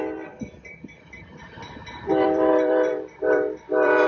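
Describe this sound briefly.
CSX freight locomotive's air horn sounding the grade-crossing signal, long, long, short, long, as the train approaches the crossing. A low rumble of the approaching train runs underneath.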